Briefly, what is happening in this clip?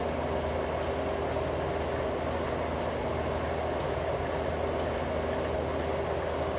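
Milking machine running on a cow: the vacuum-driven claw and milk hose give a steady mechanical hum with a hiss of air and milk flow.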